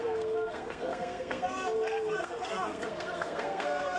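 Several men's voices talking at once in a crowd, with no other sound standing out.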